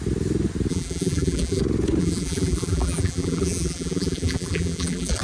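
Domestic cat purring softly and steadily, in a pulsing rhythm, while its chin is scratched; the purring fades out near the end. A single sharp click about five seconds in.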